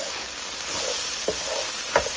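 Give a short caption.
Eggs sizzling as they scramble in butter in a skillet beside Spam and cauliflower fried rice, with a wooden spatula scraping and tapping the pan.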